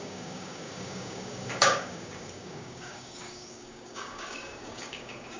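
Elevator car ride heard from inside the car, with a steady hum. A single sharp knock rings briefly about one and a half seconds in. From about halfway on come a few lighter clicks and faint tones as the car comes in to its landing.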